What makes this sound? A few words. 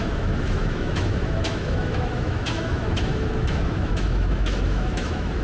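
footsteps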